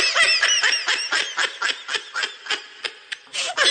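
Someone laughing in quick, high-pitched bursts, about four a second, that start suddenly and slowly weaken.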